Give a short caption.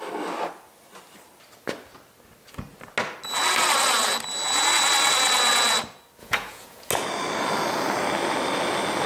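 Scattered light clicks and scrapes of a thin steel plate being worked into a slot in a plywood part.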